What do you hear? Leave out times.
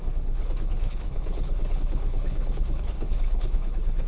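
Brother Luminaire 2 embroidery machine stitching out decorative stitches at speed.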